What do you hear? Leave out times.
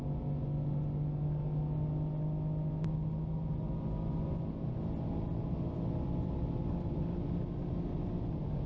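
BMW M4 Competition's 3.0-litre twin-turbo straight-six at full throttle, heard from inside the cabin.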